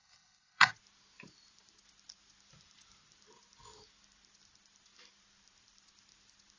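Plastic LED corn bulbs being handled and set down on a hard surface: one sharp knock about half a second in, a lighter one just after, then a few faint clicks of handling over a faint steady hum.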